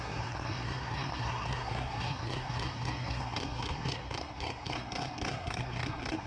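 Diesel engines of two Indo Farm 3055 tractors running steadily at low speed as the tractors circle each other. From about one and a half seconds in, a fast, regular clicking, about four a second, rides on top of the engine sound.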